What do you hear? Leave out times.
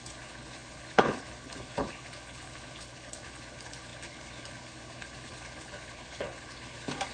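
Panko-crusted halibut fillets frying in butter and oil in a pan, a steady sizzle with scattered small pops.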